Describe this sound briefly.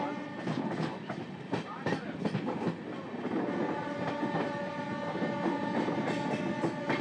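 An Indian Railways electric passenger train running along the track.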